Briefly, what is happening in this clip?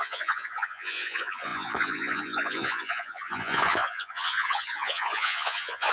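Shallow stream trickling over stones, broken by repeated short splashes as someone wades through it.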